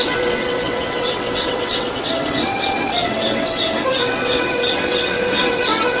parisian streets
Very pleasant. It's awesome.
ambience, paris, accordion